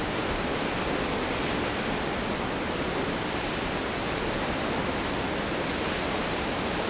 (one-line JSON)
{"title": "Xiyu Township, Penghu County - the wind and the trees", "date": "2014-10-22 14:14:00", "description": "The sound of the wind and the trees\nZoom H2n MS+XY", "latitude": "23.57", "longitude": "119.51", "altitude": "48", "timezone": "Asia/Taipei"}